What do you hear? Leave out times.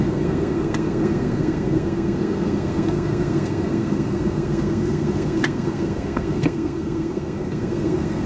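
Steady low hum of the car running at idle, heard inside the cabin, with a few light clicks and taps as the dashcam cord is pressed into the headliner trim.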